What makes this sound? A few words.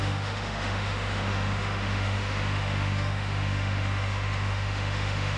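heavy equipment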